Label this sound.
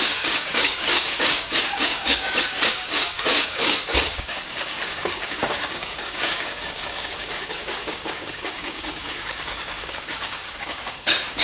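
scraping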